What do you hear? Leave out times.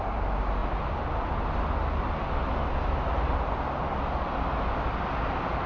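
Airbus A330 airliner's jet engines at takeoff thrust: a loud, continuous roar over a deep rumble as it rolls, lifts off and climbs away.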